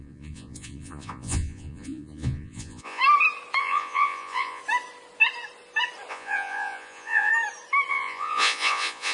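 Light taps and clicks, then a dog whimpering: a run of short, high whines that bend up and down, one or two a second, over a faint steady hum.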